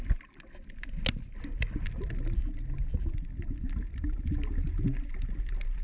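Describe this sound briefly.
Muffled water noise recorded by a camera held underwater.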